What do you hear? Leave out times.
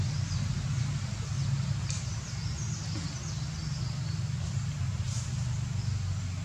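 Outdoor ambience: a steady low rumble throughout.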